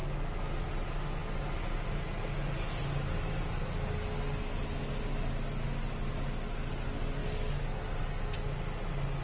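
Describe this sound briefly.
Truck engine running steadily under load, heard from inside the cab as it climbs a steep, rough dirt road, with a few short sharp sounds from time to time.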